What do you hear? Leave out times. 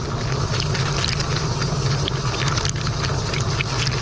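Frigidaire Gallery dishwasher mid-wash, heard from inside the tub. Water from the spray arms is splashing and pattering hard against the dishes and racks close by, over the steady low hum of the wash pump.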